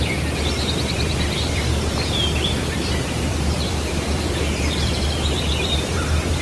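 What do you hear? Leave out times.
Small birds chirping, with short calls and a few quick trills, over a faint steady low rumble of outdoor ambience.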